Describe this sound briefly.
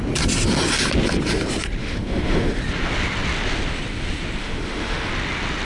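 Wind rushing over an action camera's microphone in paragliding flight, a loud low rumble.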